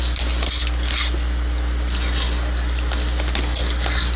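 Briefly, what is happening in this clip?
Crinkling of a plastic cheese curl bag as a hand rummages in it, along with crunchy cheese curls being chewed.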